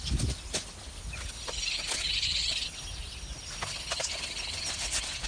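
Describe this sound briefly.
Dry firewood branches knocking together as they are picked up and carried, with about six sharp knocks.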